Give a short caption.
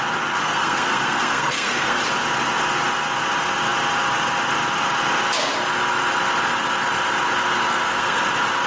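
Applebaum press brake running with a steady mechanical drone and hum while sheet metal is positioned in it.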